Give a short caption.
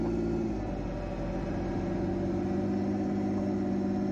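Engine of a Polaris off-road vehicle running under way, heard from on board, its pitch dipping and climbing again several times as the throttle eases and opens.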